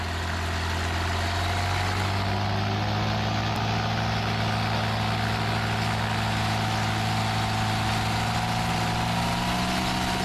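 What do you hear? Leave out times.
BRM Citius ultralight aircraft's engine and propeller running at full power for takeoff, with wind rushing over the wing-mounted microphone.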